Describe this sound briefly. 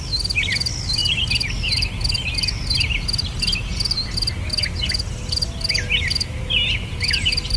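Nature ambience.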